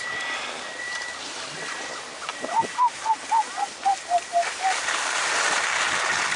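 A run of about ten short yelping calls, about four a second and falling slightly in pitch, about two and a half seconds in; then skis hissing on groomed snow as the skier heads downhill, growing louder near the end.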